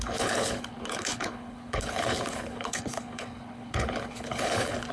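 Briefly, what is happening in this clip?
Cardstock panels handled on a desk while double-sided tape is laid with a tape runner.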